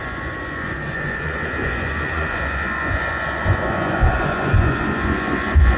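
HO-scale Athearn Genesis MP15AC model diesel locomotive running, its electric motor and gears giving a steady whining hum that grows louder as it approaches. The running is a little noisy, which the owner thinks could need lubrication or break-in. A few low thumps come near the end.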